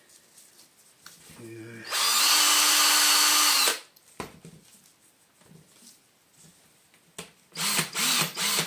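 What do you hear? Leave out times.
Cordless drill spinning a brass plane adjuster wheel in its chuck while it is buffed with a cloth, run in repeated trigger pulls.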